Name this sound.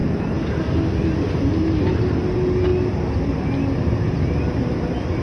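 bird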